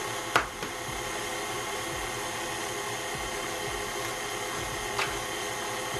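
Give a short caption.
KitchenAid Classic Plus stand mixer running steadily, its flat beater creaming butter, sugar and eggs in a stainless steel bowl.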